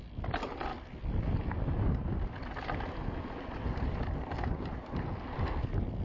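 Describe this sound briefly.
Wind buffeting an action-camera microphone as a mountain bike rides a dirt pump track, with the tyres rolling over packed dirt and gravel.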